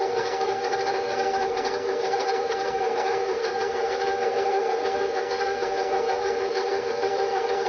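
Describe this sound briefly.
Stand mixer motor running steadily at low speed, turning a dough hook through dry flour.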